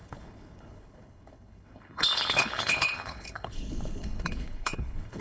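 Glass shattering about two seconds in: a sudden loud crash with high ringing, then shards falling and clinking as it dies away over the next few seconds.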